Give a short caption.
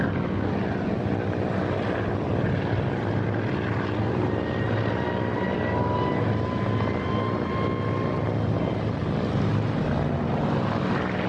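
Kamov Ka-26 coaxial-rotor helicopter in display flight, its two radial piston engines and twin rotors running loud and steady. The engine tone rises and falls as the helicopter turns and passes.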